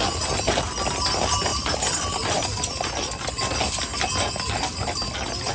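Hooves of a team of heavy draft horses clip-clopping on asphalt as they walk, pulling a wagon, a busy run of irregular hoof strikes.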